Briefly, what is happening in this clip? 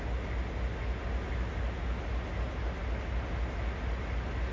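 A diesel multiple-unit express train approaches and runs through a station at speed without stopping. A steady low rumble grows fuller as it nears.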